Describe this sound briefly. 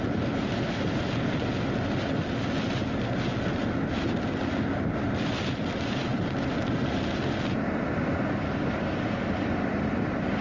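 Hurricane Irene's wind and rain blowing hard, a loud unbroken rush with heavy buffeting on the microphone.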